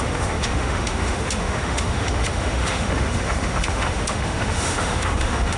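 A steady low rumble of wind buffeting the microphone, with frequent sharp clicks and smacks of chewing close to the mic.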